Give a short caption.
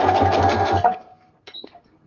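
Brother electric sewing machine stitching a seam in three runs.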